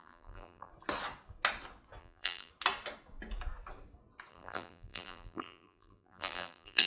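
Metal ladle stirring lamb pieces in thick hariyali sauce, scraping and knocking against the pot in irregular strokes, with the wet squelch of the sauce being turned over.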